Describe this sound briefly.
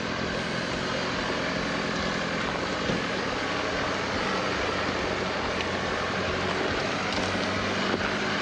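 Four-wheel-drive vehicle driving on a dirt bush track.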